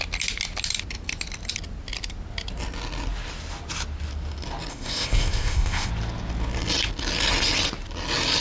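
Hand edge-trimming tool shaving the edges of 2 mm vegetable-tanned leather: short dry scraping strokes and light ticks at first, then a longer run of scraping in the second half.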